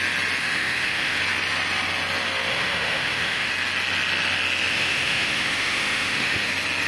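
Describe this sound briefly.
Electric hair clipper running with a steady buzz as it shears through a Tibetan mastiff's long, thick coat.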